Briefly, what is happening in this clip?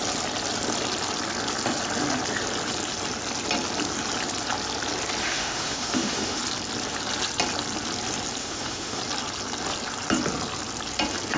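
Pork, kabocha squash and long beans sizzling and bubbling in a nonstick frying pan, stirred now and then with a wooden spatula that gives small taps and scrapes.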